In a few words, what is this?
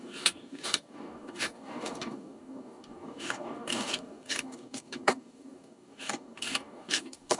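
leather tool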